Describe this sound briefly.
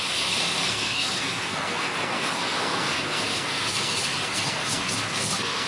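Hokwang-built Dolphin Velocity ECO hand dryer blowing a loud, steady rush of air over hands.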